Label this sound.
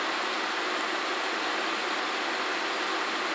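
diesel railcar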